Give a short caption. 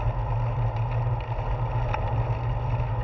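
Wind and road rumble on a handlebar-mounted GoPro Hero 4 as a bicycle rides along a concrete path: a steady low rumble with a rushing hiss, and scattered light clicks and knocks from bumps in the path.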